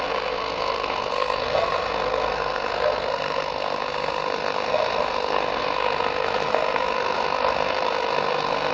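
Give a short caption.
AM radio receiver tuned across the medium-wave band between stations, giving static hiss with steady whistles and hum from weak, overlapping stations. The noise changes character at a few points as the tuning steps to new frequencies.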